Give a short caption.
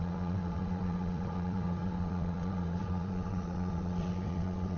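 Airliner cabin noise as the jet rolls along the ground: the engines and cabin air give a loud, steady drone with a constant low hum and fainter steady whines above it.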